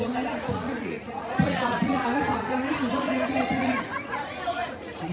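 A man's voice talking through a microphone over the steady chatter of a crowd in a hall.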